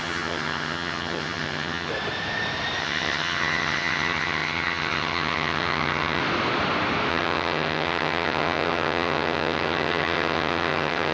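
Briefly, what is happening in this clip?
Boeing 747-200's General Electric CF6-50E2 turbofan engines running as the jet taxis, a steady rush of jet noise.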